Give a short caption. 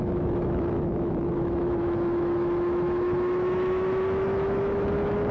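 Motorcycle engine running at road speed, its pitch slowly rising as the bike gains speed.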